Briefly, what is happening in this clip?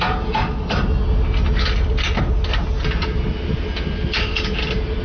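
Metal clinks and clanks of boat-trailer safety chains and the coupler being handled and hooked up at a pickup truck's hitch: about a dozen sharp strikes, some in quick pairs, over a steady low rumble.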